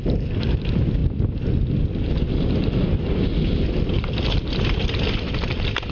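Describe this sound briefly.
Wind buffeting a helmet-mounted camera's microphone over the rumble of mountain bike tyres rolling fast on loose gravel and rock, with scattered clicks and rattles from the bike and stones.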